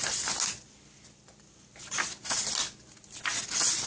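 Pages of a paper manual being flipped by hand, rustling in three short bursts with quiet gaps between.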